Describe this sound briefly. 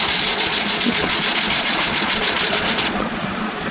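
Small moorland river flowing steadily.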